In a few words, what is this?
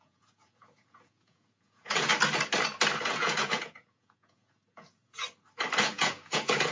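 chopsticks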